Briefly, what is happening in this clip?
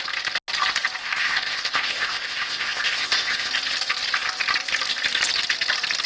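Corn fritters frying in hot oil in a wok.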